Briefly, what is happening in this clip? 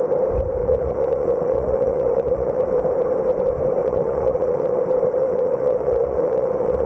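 Steady, muffled rushing of river current recorded underwater, with an uneven low rumble beneath it.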